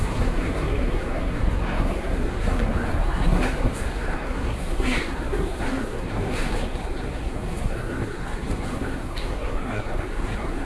Taipei Main Station, Taiwan - soundwalk
From the train station platform, Direction to MRT station, walking in the Station
Please turn up the volume
Binaural recordings, Zoom H4n+ Soundman OKM II